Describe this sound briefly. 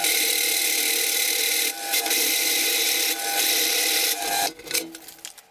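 Drill press boring a hole into the steel railroad-track anvil, the bit cutting steadily with a whine from the machine over a hiss of cutting.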